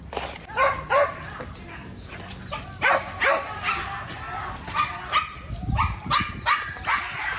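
Hunting dogs barking and yipping in an excited, irregular run of short, sharp calls that starts about a second in.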